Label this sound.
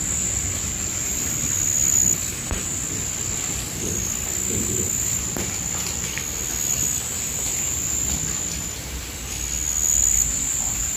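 insects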